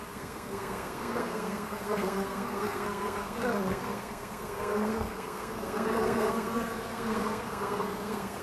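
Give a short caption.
Honeybees buzzing as they fly in and out of a hive entrance: a steady hum of many wings, with brief louder swells each time a forager flies close past, several times over.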